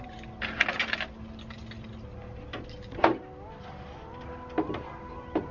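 Scattered metal clanks and knocks from handling a car's raised hood while it is being unbolted, with a short rattle about half a second in. Faint steady tones that step up in pitch run underneath.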